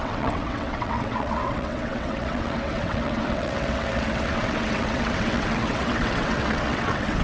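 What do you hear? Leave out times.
Steady rushing noise spread across low and high pitches.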